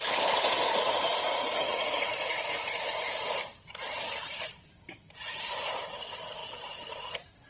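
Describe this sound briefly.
Toy RC rock crawler's small electric drive motor and gears whirring as it drives over loose dried corn kernels, with the kernels rattling and shifting under its tyres. It comes in bursts of throttle with short pauses between them.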